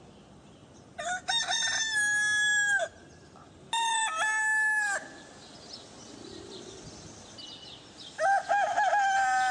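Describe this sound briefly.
Roosters crowing.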